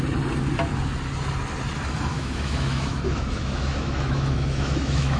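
Small boat outboard motor running at a steady idle, a constant low hum, with wind on the microphone.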